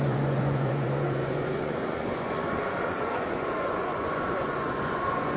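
Car engine running steadily, its hum fading about one and a half seconds in and leaving a steady rushing noise.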